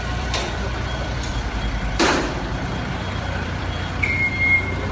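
Doosan forklift's engine running steadily, with one sharp bang about two seconds in. About four seconds in, the forklift's warning beeper starts, sounding roughly once a second.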